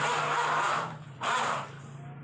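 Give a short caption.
Feilun FT009 RC racing boat's electric motor whining in repeated bursts of throttle, its pitch rising and falling with each burst as the propeller churns the water.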